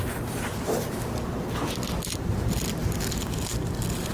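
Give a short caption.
Utility-knife blade slicing through the skin of a rabbit pelt, a little at a time: faint scattered crackles and ticks.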